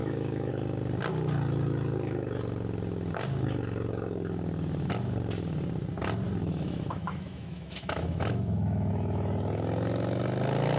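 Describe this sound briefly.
2017 Harley-Davidson Road Glide Special's Milwaukee-Eight 107 V-twin running under way, heard close from the rider's seat.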